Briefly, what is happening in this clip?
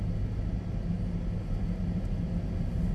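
Steady low rumble of a front-wheel-drive Jeep driving slowly along a snow-covered road, heard from inside the cabin.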